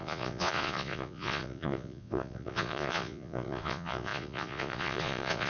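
Gold foil inner wrapper of a boxed chocolate being pulled and folded by hand: a run of irregular crinkles and small crackles.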